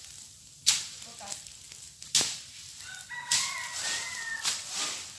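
A rooster crowing once, one long held call starting a little past three seconds in. A few sharp cracks come from the burning brush, about a second apart.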